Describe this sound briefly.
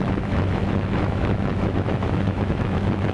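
DJI Phantom 2 quadcopter's four electric motors and propellers buzzing steadily as it hovers, heard from on board: a constant hum with a rush of air noise over it.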